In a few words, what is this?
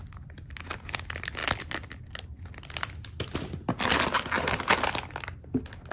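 plastic wrapper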